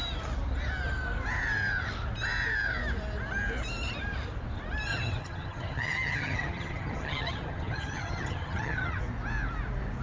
Michaelkirchplatz / Engelbecken, Berlin, Deutschland - Cafe Engelbecken
It is Saturday. We hear people and animals, mostly birds, embedded in the city, a busy urban environment in Corona times.
28 November 2020